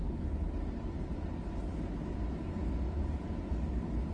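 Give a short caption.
Car's engine and road noise heard from inside the cabin while driving, a steady low rumble.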